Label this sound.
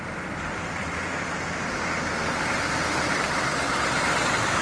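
pickup truck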